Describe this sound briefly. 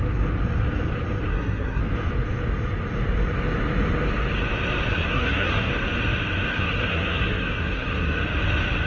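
Airflow rushing over the camera microphone of a paraglider in flight.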